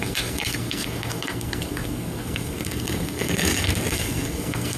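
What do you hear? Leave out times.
Thin plastic paint cup crinkling and clicking as gloved hands squeeze and handle it: scattered sharp clicks in short clusters.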